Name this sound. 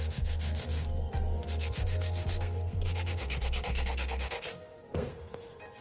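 nail file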